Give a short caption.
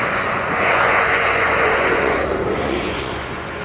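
Distant Boeing 737-800 with CFM56 jet engines running as it rolls along the runway, mixed with wind buffeting the microphone. The combined noise swells and eases several times.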